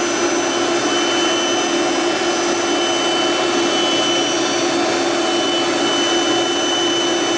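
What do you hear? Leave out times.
Powerful shop vacuum running steadily with a constant hum, sucking soot out of an oil furnace heat exchanger through a clean-out.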